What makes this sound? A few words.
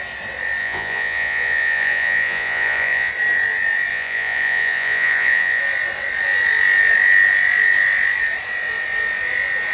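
hair clippers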